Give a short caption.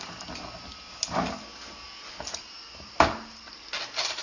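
Raw chicken pieces on a rotisserie spit being handled while bamboo skewers are pushed through them to hold the meat together: a few sharp knocks and taps over soft handling noise.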